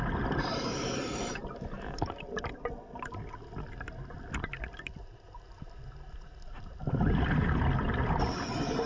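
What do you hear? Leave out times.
Scuba diver breathing through a regulator underwater.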